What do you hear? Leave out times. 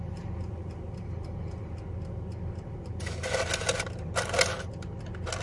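Light handling noises: a plastic bag of shredded cheese rustling, and a paper plate and an air fryer basket being moved, with scattered clicks and scrapes over a steady low hum.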